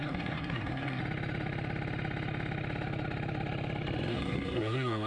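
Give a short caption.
Small 79cc motorized-bicycle engine running under way.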